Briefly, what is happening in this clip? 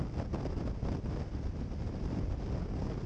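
Steady wind rush buffeting a helmet-mounted camera's microphone on a motorcycle cruising at highway speed, with the bike's engine and tyre noise mixed in underneath.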